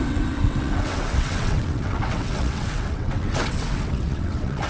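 Wind buffeting the microphone over the rush of choppy water along the hull of a sailing catamaran under way. A low hum fades out about a second in, and two short sharp sounds come about a second apart near the end.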